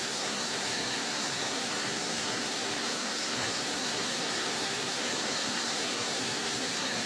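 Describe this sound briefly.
Plastic injection moulding machine running with a steady loud hum and hiss.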